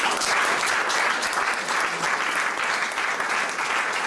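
Audience applauding, a dense steady wash of many hands clapping.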